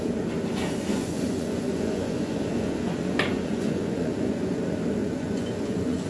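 A hot steel offcut quenched in a pail of water, giving a brief hiss about a second in, over a steady low roar. A single light clink follows about three and a half seconds in.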